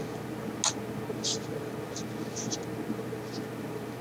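One sharp computer mouse click about a second in, then a few faint soft clicks over quiet room tone.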